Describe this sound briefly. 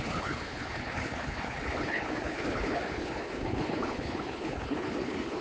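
Sea surf breaking and washing up a sandy beach in a steady wash, with wind buffeting the microphone in a low rumble.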